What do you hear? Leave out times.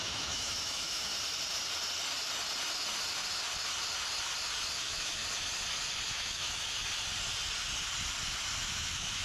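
Abrasive blast nozzle running continuously, a loud steady hiss of compressed air and grit striking a truck's steel wheel, stripping rust and paint back to bare steel.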